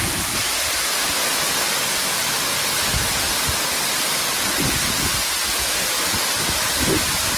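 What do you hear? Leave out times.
Waterfall splashing into a pool: a steady rush of falling water.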